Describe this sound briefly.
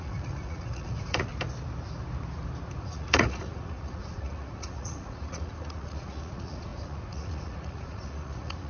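Eastern gray squirrel crunching seeds and nuts.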